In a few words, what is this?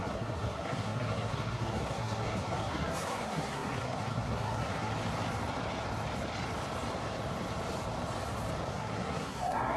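train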